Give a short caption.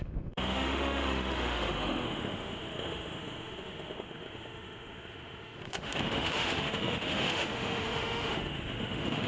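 Paramotor engine and propeller running steadily in flight.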